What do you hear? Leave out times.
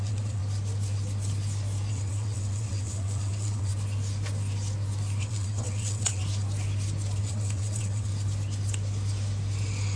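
Soft ASMR hand sounds close to the microphone, faint ticks and rustles of fingers moving.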